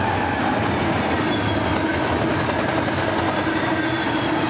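Freight train passing close by: a steady, loud rumble of steel wheels on rail as double-stack container well cars roll past, the drone of the last diesel locomotive fading out right at the start.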